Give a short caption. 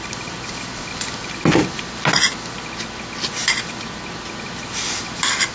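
Knocks and clinks of a plastic glue bottle and small craft tools being put down and picked up on a tabletop.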